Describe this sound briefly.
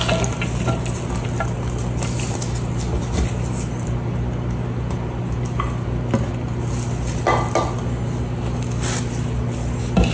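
Mixing-bowl handling while assembling a pasta salad.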